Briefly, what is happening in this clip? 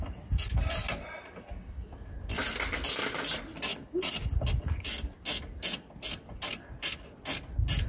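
A 13 mm spanner working the bottom bolt out of a rear brake caliper.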